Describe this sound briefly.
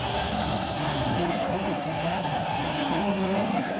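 Cummins 14-litre six-cylinder diesel engine of a 350 hp articulated tractor running hard under load.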